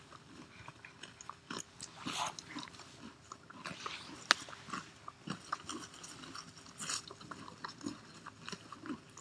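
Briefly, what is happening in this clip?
Horse grazing: irregular crisp rips and crunches as it tears off mouthfuls of green grass and chews them.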